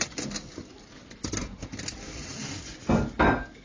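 Light clicks and taps of cutlery and dishes against a ceramic platter as food is handled at the table, with a louder clatter a little after three seconds in.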